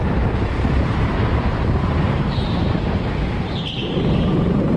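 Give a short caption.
Rental go-kart running at speed, heard from the driver's seat, with the engine note rising and falling through the corners. Short high squeals come a few times.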